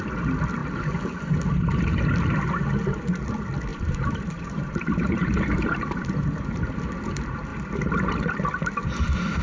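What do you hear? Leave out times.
Scuba diver breathing through a regulator underwater.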